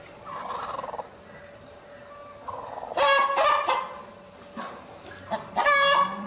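Broody hen giving loud, harsh squawking calls in two bursts, about three and five and a half seconds in, as she is disturbed on the nest.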